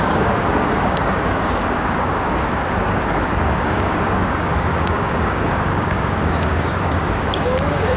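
Steady city street background noise of traffic, with a few small clicks, two of them close together near the end.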